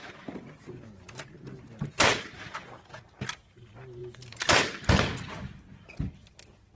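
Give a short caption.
Revolver being fired one shot at a time.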